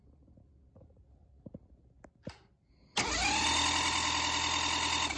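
Electric starter cranking a 1989 Mercury 45 hp four-cylinder two-stroke outboard for a little over two seconds, a steady whine that rises briefly as it spins up, then stops. The engine does not fire: it has lost spark on all four cylinders.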